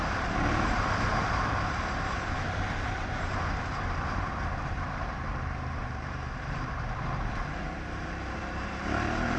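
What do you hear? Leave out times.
Yamaha Ténéré 700's parallel-twin engine running under way on a dirt track, heard from the rider's own bike over a steady rush of wind noise.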